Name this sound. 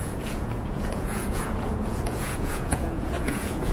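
footsteps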